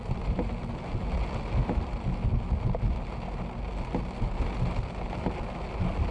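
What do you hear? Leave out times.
Rain hitting a moving car's windshield and roof, heard from inside the cabin: many small drop ticks over the steady low rumble of the car driving on a wet road.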